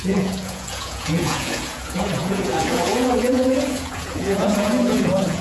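Men's voices talking over the sound of water in a rock tunnel, water trickling from the rock and splashing in shallow water underfoot.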